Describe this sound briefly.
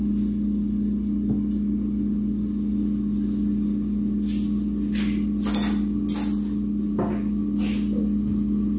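Covered pot of spinach and eggs cooking on a gas burner.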